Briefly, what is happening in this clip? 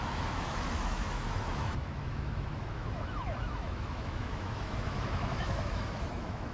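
Steady city street traffic noise.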